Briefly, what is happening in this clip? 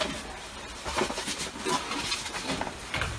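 Chickens making soft, scattered clucks amid rustling, in short irregular bursts.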